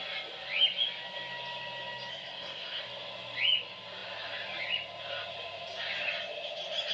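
Several short rising bird chirps, the loudest about a second in and near four seconds in, over a steady background hum.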